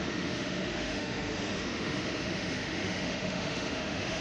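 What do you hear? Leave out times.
Wood pellet production line machinery running: a loud, steady mechanical din with a few constant hums over a dense rattle.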